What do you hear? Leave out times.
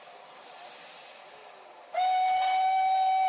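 Railway coaches clattering past over rail joints, fading away.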